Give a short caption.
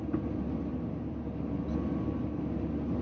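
Steady cabin rumble of an Airbus A350-900 descending on approach, heard from a window seat beside the wing: airflow noise and its Rolls-Royce Trent XWB turbofan running, with a faint steady hum over the deep rumble.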